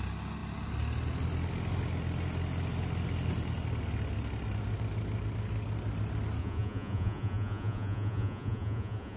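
Diesel farm tractor engine running hard under load as it hauls a heavy trolley, a loud, steady low engine note.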